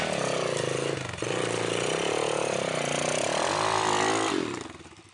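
A 110cc Apollo pit bike's single-cylinder four-stroke engine revving as it is ridden, its pitch falling, holding, then climbing again with the throttle. It drops away sharply just before four and a half seconds in.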